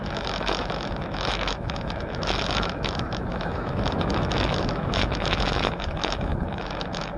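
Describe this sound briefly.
Bicycle ride with wind rushing over the microphone and steady road noise, broken by frequent small rattles and knocks.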